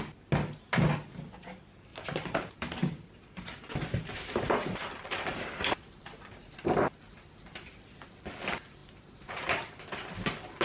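Handling and packing noises as a jar and a loaf of bread are set on a table and put into a paper carrier bag: about a dozen irregular knocks and clunks with rustling of the paper bag.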